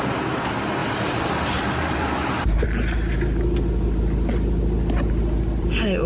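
A hissy background of room noise, then from about three seconds in a steady low rumble inside a parked car's cabin with the car's engine idling.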